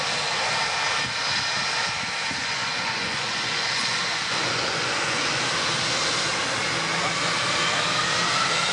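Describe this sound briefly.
Airbus A321 twin jet engines running with a steady whine as the airliner taxis onto the runway.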